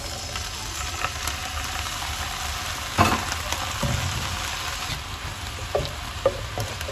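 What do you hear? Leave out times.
Sliced shallots and chillies sizzling in hot oil in a non-stick wok, stirred with a wooden spatula that scrapes and knocks against the pan.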